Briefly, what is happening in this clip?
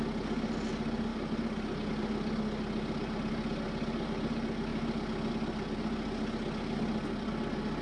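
Kubota M6060 farm tractor's diesel engine running steadily.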